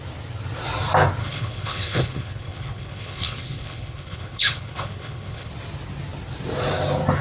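Hands marking blouse-lining cloth with tailor's chalk and a measuring tape: a few short scrapes and rubs against the fabric, the sharpest about half a second in and again about four seconds in, over a faint steady low hum.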